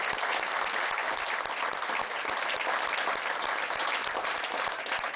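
A seated audience applauding a lecture, dense steady clapping from many hands.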